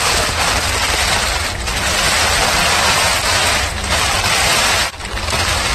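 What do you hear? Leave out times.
Rustling and scraping of a burlap rucksack being handled and lifted.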